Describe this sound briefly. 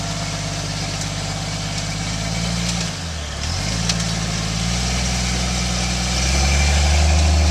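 Modified Jeep rock crawler's engine pulling under load as it climbs a boulder.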